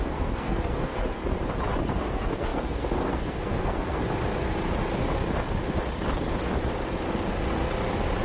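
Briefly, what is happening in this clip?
Rental go-kart running flat out around a track, its engine pitch wavering up and down through the corners under a steady heavy rumble.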